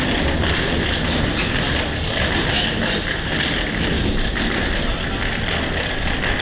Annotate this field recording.
Mittelalterliche Gasse mit Fachwerkhäusern, Fußgängerzone.